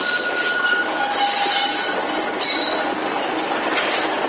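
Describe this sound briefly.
Train rolling slowly over the rails, heard from on board through an open window: a steady rumble of wheels on track, with high-pitched wheel squeal coming and going on the curves.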